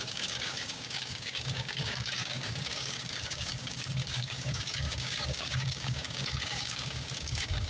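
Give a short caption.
Inside a car driving through heavy rain: the low, uneven rumble of the car and its tyres on the waterlogged road, with rain hitting the windshield and roof.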